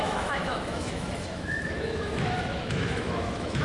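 Indistinct voices of people talking, echoing in a large gymnasium, with a few short thuds, the loudest near the end.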